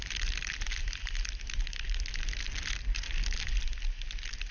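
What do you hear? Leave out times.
Snowboard riding through deep powder snow: a continuous crunchy, crackling hiss of the board cutting the snow.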